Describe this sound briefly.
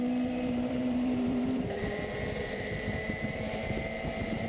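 Race pickup truck's engine heard from inside the cab at racing speed, its pitch repeatedly climbing under acceleration and dropping sharply at each gear change.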